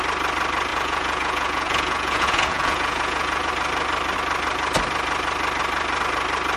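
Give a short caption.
A tractor engine running steadily at idle with a fast, even knocking beat, plus two faint clicks.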